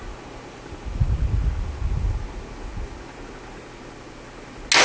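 A compound bow shot: a sharp snap of string and limbs on release about four and a half seconds in, then a second, weaker hit a quarter second later as the arrow strikes the target.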